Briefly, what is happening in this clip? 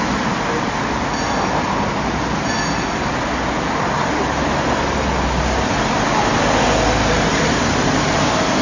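A Tatra T3 tram running past close by, its motors and wheels on the rails giving a steady hum with whining tones that fade away.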